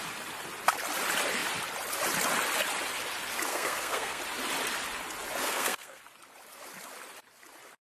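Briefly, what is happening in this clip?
Ocean waves washing in, swelling and easing.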